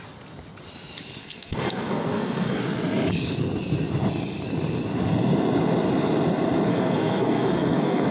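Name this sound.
gas torch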